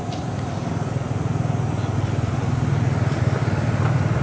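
Low, steady hum of a motor vehicle's engine, growing slowly louder.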